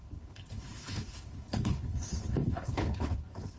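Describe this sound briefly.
Calico kitten and a white adult cat scampering and pouncing on a carpeted floor after a feather wand toy: soft, irregular paw thumps and patter.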